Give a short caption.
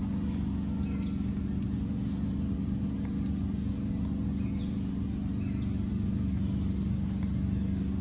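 Outdoor ambience: a steady low mechanical hum, like an idling engine, under a constant high-pitched drone.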